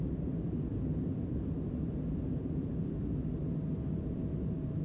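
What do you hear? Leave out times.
Steady airliner cabin noise: the deep, even rush of the jet engines and airflow.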